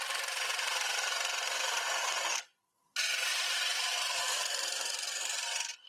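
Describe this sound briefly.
Woodturning tool cutting the inside of a wooden bowl spinning on a lathe, a steady hiss of shavings being peeled off.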